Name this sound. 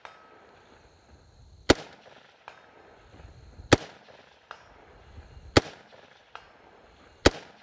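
rifle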